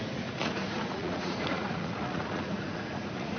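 Steady background noise of a big indoor store, with faint distant voices.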